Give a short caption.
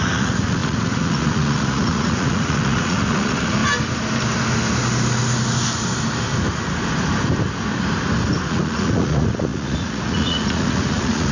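A red MSRTC bus's diesel engine and road noise, loud and steady, heard at its open side window while it drives and overtakes, with vehicle horns honking at times.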